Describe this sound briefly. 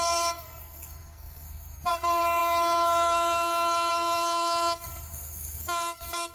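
Locomotive air horn of a Bangladesh Railway intercity train sounding in four long blasts with short breaks, the first two the longest, as the train approaches.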